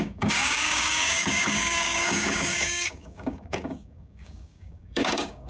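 Cordless electric screwdriver running steadily for about two and a half seconds, backing a screw out of a mini split fan's motor housing. A brief sharp clatter follows about five seconds in.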